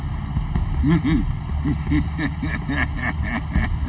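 Steady low rumble of a crab boat's engine and deck machinery running.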